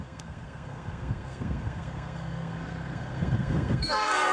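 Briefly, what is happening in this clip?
A Metra commuter train approaches at speed, its diesel locomotive's engine growing louder.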